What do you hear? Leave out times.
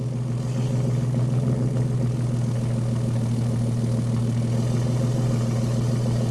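Hyundai Genesis Coupe 3.8's naturally aspirated V6, fitted with ported intake manifolds and throttle body, running as the car is driven out of a garage.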